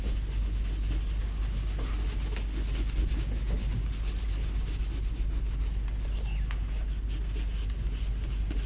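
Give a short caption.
A pen scratching and rubbing across a large paper flip chart in many short, irregular strokes as a drawing is sketched, over a steady low hum.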